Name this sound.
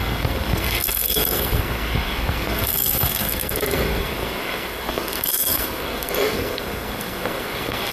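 gold grains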